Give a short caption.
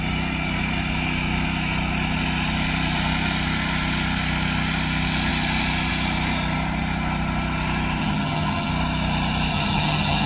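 Small engine of a power weeder running steadily while its rotary tines till the soil.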